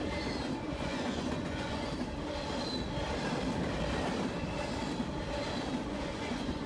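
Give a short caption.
Freight train of open-top coal cars rolling past close by: a steady clatter of wheels over rail joints with a ringing wheel squeal.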